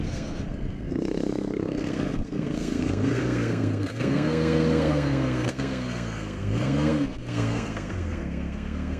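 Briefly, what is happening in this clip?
100 cc motorcycle engine running on the move.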